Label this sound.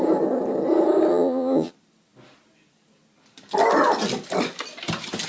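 dog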